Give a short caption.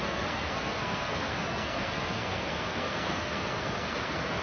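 Ocean surf breaking and washing steadily onto a beach, with wind buffeting the phone's microphone.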